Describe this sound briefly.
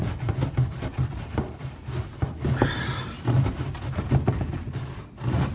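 Handling noise.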